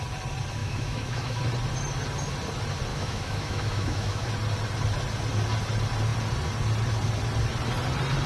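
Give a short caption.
A tired small-block Chevy 350 V8 in a 1971 GMC truck idling steadily.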